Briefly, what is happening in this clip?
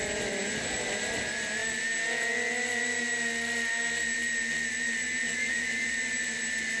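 Walkera MX400 quadcopter's electric motors and propellers whining steadily as heard from its onboard camera, the pitch wavering slightly as the drone flies.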